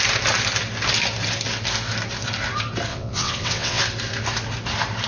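Baking paper crinkling and rustling in irregular crackles as hands smooth and tuck it over a baking tray.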